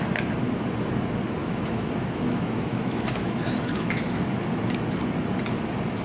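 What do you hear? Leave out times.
Scattered light clicks and taps as a barn owl climbs down and steps across a table onto the rim of a plastic food container, over a steady low room hum.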